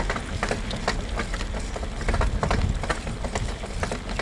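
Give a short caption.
Mountain bike rolling over a dirt and gravel trail: tyres crunching with a low rumble and many rattling clicks from the bike as it bounces.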